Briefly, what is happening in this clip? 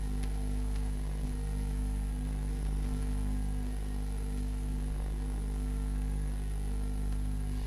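Steady electrical mains hum with several fixed overtones.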